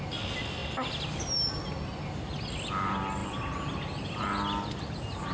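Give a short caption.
Male American bullfrogs calling.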